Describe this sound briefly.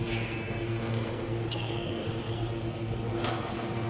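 Badminton rally.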